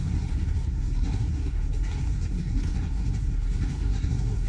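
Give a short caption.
Yamaha HPDI 200 hp V6 two-stroke direct-injection outboard idling steadily in neutral, running on only four cylinders because cylinders 2 and 3 are not firing (no spark).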